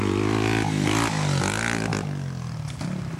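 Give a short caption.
Dirt bike engine running and being revved, its pitch rising and falling several times.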